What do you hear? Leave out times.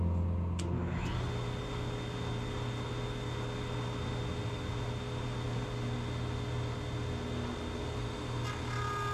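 A jointer starts up and runs steadily.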